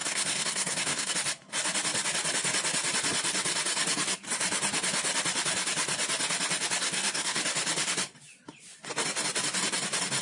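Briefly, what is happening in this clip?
Fresh coconut being grated on a stainless steel box grater: a steady run of rasping strokes, broken by a few short pauses.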